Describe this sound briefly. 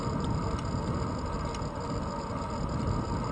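Steady wind rush and road rumble on a handlebar-mounted GoPro Hero 2 as the bicycle rolls along a paved road. The noise is heaviest in the low range and swells and eases slightly.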